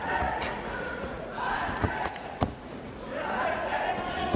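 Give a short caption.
Sharp smacks of gloved punches and kicks landing in a K-1 kickboxing bout, a handful of separate hits.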